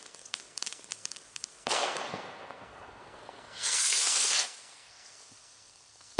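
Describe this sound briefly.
Firework rockets launching one after another, fired in sequence by an automatic rocket stand's linked fuse.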